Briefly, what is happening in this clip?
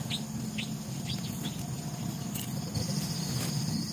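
Dusk chorus of insects and birds by a tropical river.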